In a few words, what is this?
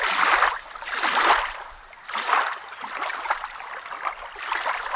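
water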